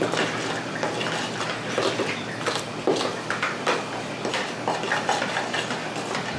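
Kitchen dishes and utensils clinking and knocking in irregular, short strikes, over a steady low hum.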